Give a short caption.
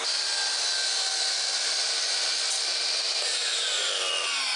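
Makita sliding compound miter saw running and cutting a trim board.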